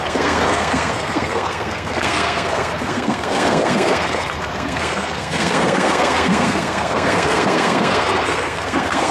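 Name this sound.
ocean waves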